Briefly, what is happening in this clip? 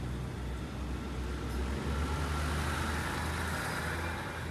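Thai State Railway diesel railcar train moving along the platform close by.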